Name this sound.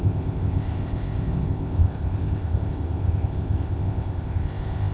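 cricket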